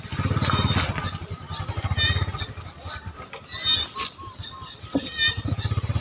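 Small animal's short high-pitched chirps, repeating about twice a second, over a low rumble.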